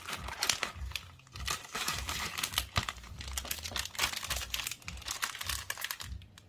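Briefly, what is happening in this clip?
Plastic wrapper of a spring roll pastry pack crinkling and rustling as it is handled and pulled off the stack of pastry sheets.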